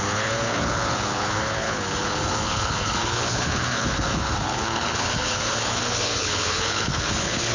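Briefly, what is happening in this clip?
Several engine-driven brush cutters running together while cutting grass, their engine pitch rising and falling as the throttles are worked.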